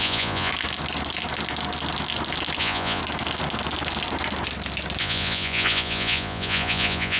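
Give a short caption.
Water pouring from a tube into a drinking glass.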